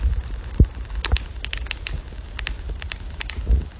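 Plastic keypad buttons of a Baofeng UV-5R handheld radio being pressed: a dozen or more short, irregular clicks as a frequency is keyed in. There is one low thump about a second in.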